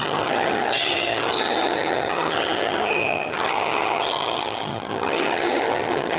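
Squash rally: the ball smacking off rackets and the walls about once a second, with sharp echoing impacts and short high squeaks of rubber-soled court shoes on the wooden floor.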